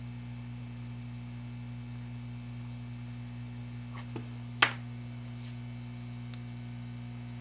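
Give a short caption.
Steady electrical mains hum.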